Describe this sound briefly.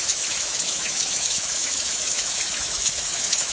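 Steady hurricane rain falling on trees, ground and a porch roof.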